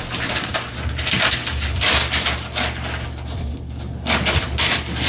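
Chihuahua puppies playing and scuffling on a tile floor: a string of short, irregular scratching and rustling noises, the loudest about one and a half seconds in.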